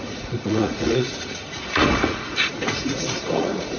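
A single sharp knock about halfway through, with faint low voices murmuring around it.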